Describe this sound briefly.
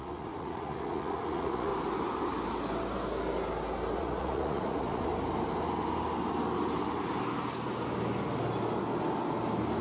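Heavy diesel trucks passing close by, engines running over a steady rumble of road traffic.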